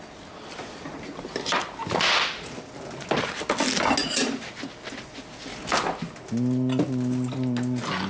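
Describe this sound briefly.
Pots, bowls and cutlery clinking and knocking on a kitchen counter during meal preparation, in scattered sharp strikes.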